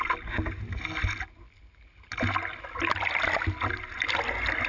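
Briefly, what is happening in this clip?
Seawater rushing, splashing and gurgling over a waterproof action camera held at the waterline against the side of a moving boat, the camera dipping in and out of choppy waves.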